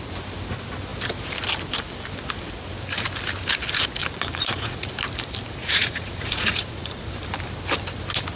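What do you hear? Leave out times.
Clear slime packed with small plastic beads being squeezed and pressed by hand, giving irregular crunchy crackles and sticky pops, with a few sharp clicks.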